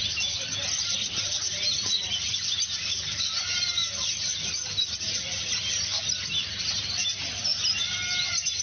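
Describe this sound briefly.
Many caged birds chirping and twittering at once in a dense, unbroken high chatter, with a few lower calls now and then.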